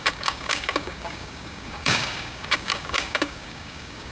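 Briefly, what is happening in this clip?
Suppressed .22 LR shots from a Remington 597 semi-automatic rifle fitted with a TBA Peacemaker rimfire suppressor. Each is a sharp crack with a short ring.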